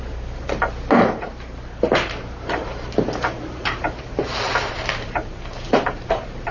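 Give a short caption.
Irregular soft knocks and clicks, about a dozen.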